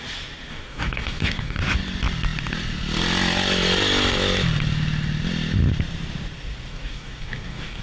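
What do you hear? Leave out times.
Off-road enduro motorcycles riding a woodland trail, engines revving and fading as they come and go several times. Knocks and scraping close to the microphone run through it.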